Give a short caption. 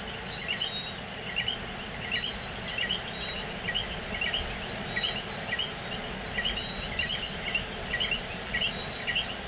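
Tropical night chorus of calling insects and frogs.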